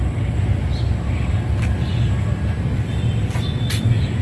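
Steady low outdoor rumble, with a few short sharp clicks in the second half.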